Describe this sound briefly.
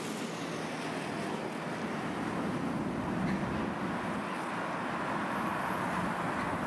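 Freight train of tank-container and container wagons rolling past, a steady noise of wheels on rails as the last wagons pass.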